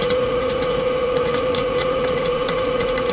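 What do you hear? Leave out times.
Wooden spoon stirring and scraping palm sugar as it caramelizes in a stainless steel pot, giving scattered light ticks and crackles over a steady hum.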